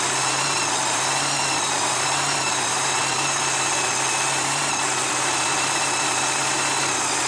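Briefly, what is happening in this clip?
Top Comp drag racing car's engine, just started, running at a high idle.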